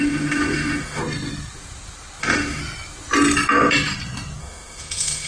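A few short clinks and knocks from a metal slotted spoon against the iron kadhai and a ceramic plate as fried bread rolls are lifted out of the oil and set down, the sharpest about three and a half seconds in, over a steady low hum.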